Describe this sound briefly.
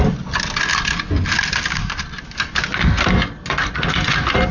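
Thin, rusty sheet-metal heat shields being pried and torn off a Honda CR-V's stock catalytic converter with a hand tool: a busy run of irregular metallic clinks, scrapes and rattles.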